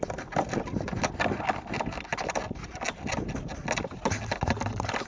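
Irregular small clicks, taps and scrapes of hands working the hose fittings and wiring on top of a pickup truck's fuel tank sending unit.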